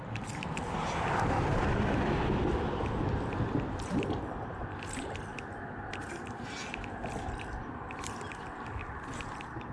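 Spinning reel being cranked to retrieve a popper lure, giving scattered small clicks and ticks. A louder rush of noise swells and fades about one and a half seconds in.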